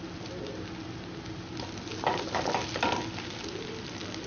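Green chillies, curry leaves and chopped aromatics sizzling in hot oil in a nonstick frying pan, stirred with a wooden spatula. About two seconds in, the spatula scrapes and knocks against the pan in a louder burst of clatter for about a second.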